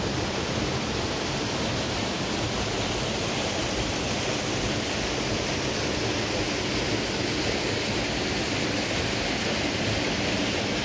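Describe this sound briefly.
Waterfall rushing: a steady, dense roar of falling water.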